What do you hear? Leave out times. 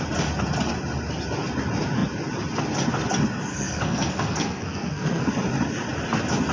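Bangladesh Railway passenger train's coaches rolling past close by, a loud steady rumble and rattle of wheels on the rails.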